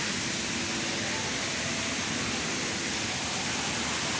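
Ornamental fountain's jets splashing into its stone basin: a steady rush of falling water.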